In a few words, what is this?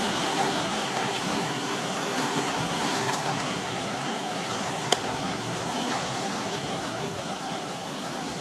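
rain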